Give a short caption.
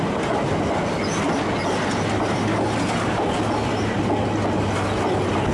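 A freight train passing close by: a steady, loud rumble of wagon wheels clattering over the rails.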